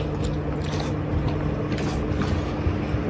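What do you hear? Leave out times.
Mastiff puppies sniffing and licking around an emptied food bowl and the floor after a raw chicken meal: scattered small wet clicks and rustles over a steady low hum.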